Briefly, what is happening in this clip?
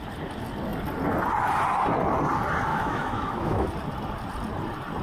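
Wind rushing over the microphone of a camera on a moving bicycle.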